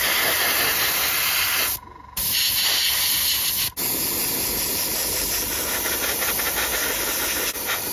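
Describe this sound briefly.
Airbrush spraying paint.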